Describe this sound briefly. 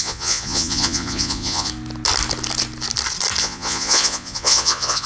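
Plastic Weiss Schwarz booster pack wrapper crinkling as it is handled and torn open by hand.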